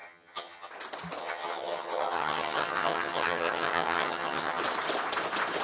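Audience applauding: a few scattered claps at first, swelling within about two seconds into steady, dense applause.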